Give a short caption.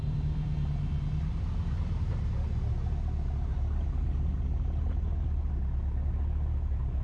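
Hot rods and street rods driving slowly past, their engines running at low revs.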